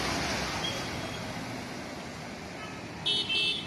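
A small goods truck ploughs through floodwater, its splashing rush loud at first and fading as it moves off. About three seconds in, a vehicle horn gives two short honks in quick succession.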